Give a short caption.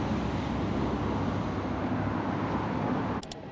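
Railway station sounds in short cuts.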